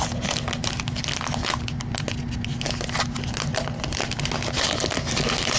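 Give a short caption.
Foil wrapper of a Panini Prizm baseball card pack crinkling as it is handled and torn open.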